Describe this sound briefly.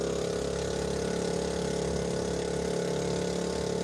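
Engine of a motorized outrigger boat (bangka) running at a steady speed, one even drone that does not change, under a constant hiss of water rushing past the hull.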